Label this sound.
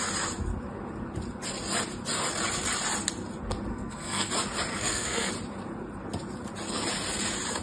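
soap cutting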